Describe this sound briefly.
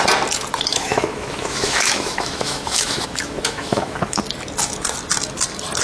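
Close-miked mouth sounds of a person chewing soft pork brain: a run of wet clicks and lip smacks, mixed with the crinkle of a paper tissue being wiped and handled.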